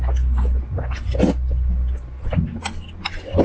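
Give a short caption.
Close-miked slurping and chewing of spicy instant noodles, with many wet mouth clicks and the odd clink of chopsticks against the bowl.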